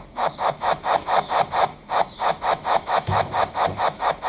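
Hornby HM7000 sound decoder playing its LNER W1 steam locomotive sound file through a small speaker: an even run of steam chuffs, about four a second. The decoder is plausibly running on its power bank after the track power has been turned off.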